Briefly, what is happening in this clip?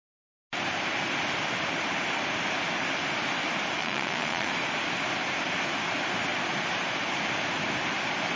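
Broad waterfall pouring over rock ledges into a churning pool.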